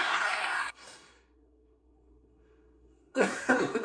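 A man's short, high-pitched scream of dismay lasting under a second, followed by a quiet stretch of about two seconds, and another loud burst of sound near the end.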